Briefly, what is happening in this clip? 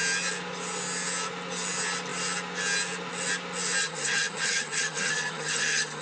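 Wood lathe running with a steady hum while a hand-held turning tool cuts the spinning wooden turkey-call blank. The cutting gives a scraping hiss that stops and starts many times as the tool works the wood.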